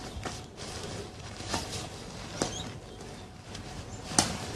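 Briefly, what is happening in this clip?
Nylon fabric of a pop-up shower tent rustling in irregular strokes as it is twisted and folded down.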